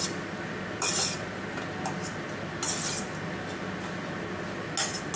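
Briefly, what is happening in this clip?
Salad greens and carrot strips tossed by hand in a stainless steel mixing bowl: scattered light clinks and taps against the metal.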